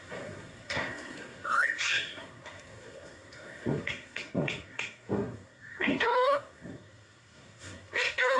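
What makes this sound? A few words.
parakeet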